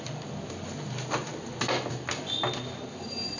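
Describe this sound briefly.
Tarot cards being shuffled and handled: light rapid flicking clicks with a few sharper taps as cards are set down, over a low steady hum.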